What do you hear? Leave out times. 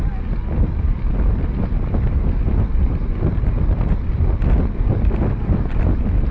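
Loud, steady wind rumble buffeting the microphone of a bike-mounted camera as the bicycle rides along the road.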